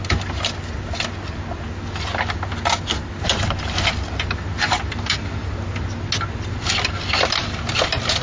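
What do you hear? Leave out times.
Plastic wiring-harness connectors and loose wires clicking and rattling in irregular clusters as they are unlatched, pulled apart and plugged together behind a truck's radio. A steady low hum runs underneath.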